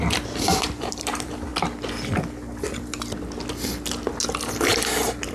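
Chewing and eating sounds of barley bibimbap with young-radish kimchi: scattered small crunches and clicks, over a faint steady hum.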